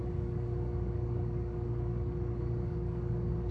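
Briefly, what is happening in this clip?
City bus heard from inside the cabin: a steady running hum with a constant whine.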